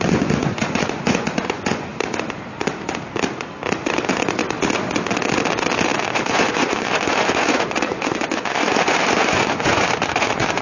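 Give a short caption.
Fireworks display: a rapid, dense barrage of bangs and crackles.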